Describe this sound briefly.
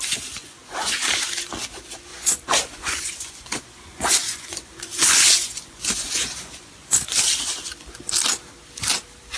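Paper banknotes rustling and crinkling in short spells as they are handled and shuffled, with a few sharp clicks.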